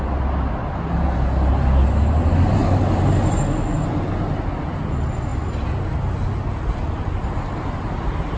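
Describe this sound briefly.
Road traffic on a city street.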